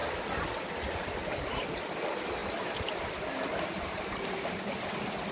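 Steady running and trickling water of a spring-fed stream in a narrow rock canyon, with a brief knock right at the start.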